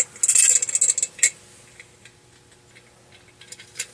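Light clicks and clinks of small metal parts being handled: a quick cluster in the first second and a half, then a few faint ticks near the end.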